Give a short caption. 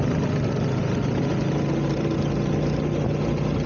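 ATV engine running steadily while riding, its pitch drifting gently up and down with the throttle, over a constant rushing noise.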